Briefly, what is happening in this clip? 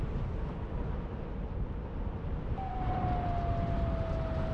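Airflow rushing over the microphone in flight under a paraglider, a loud, steady buffeting that swells and eases in gusts.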